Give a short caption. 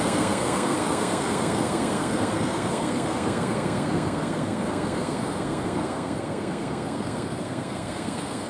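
Ocean surf breaking on a beach, an even rushing wash.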